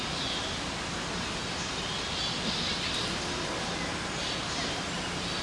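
Steady rushing outdoor background noise, with faint high chirps now and then.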